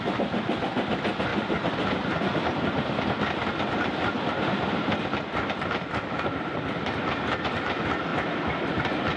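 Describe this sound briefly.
Passenger coaches of a steam-hauled train rolling close past, their wheels clicking steadily over the rail joints.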